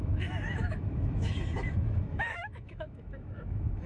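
Steady low rumble of a car's road and engine noise heard inside the cabin while driving, with a girl's voice and laughter over it.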